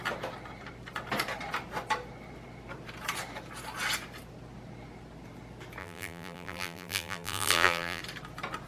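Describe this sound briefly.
Hands working bundled PC power-supply cables and a plastic zip tie against a steel PC case: irregular clicks, rattles and rustles.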